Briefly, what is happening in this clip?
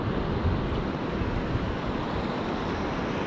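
Shallow surf washing in over a flat sandy beach: a steady rush of breaking waves and foam, with wind buffeting the microphone in a low, flickering rumble.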